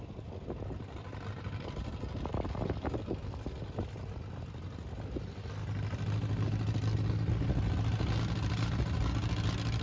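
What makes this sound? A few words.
tractor engine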